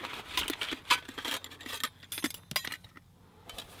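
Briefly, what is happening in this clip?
Camp gear being handled: a fabric stuff sack rustling, with clinks as a tin-can hobo stove and a metal cup are set down.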